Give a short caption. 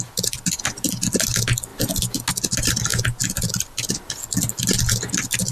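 Computer keyboard typing: a quick, irregular run of faint key clicks.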